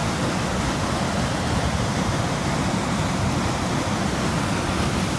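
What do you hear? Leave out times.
Sol Duc Falls, a waterfall splitting into several channels, pouring into its narrow rocky gorge: a steady, unbroken rush of water.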